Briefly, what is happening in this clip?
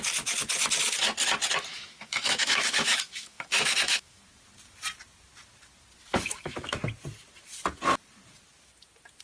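A stiff brush scrubbing the wet cast-iron body of a hand plane in rapid back-and-forth strokes. After the scrubbing stops, a few separate knocks and clicks follow.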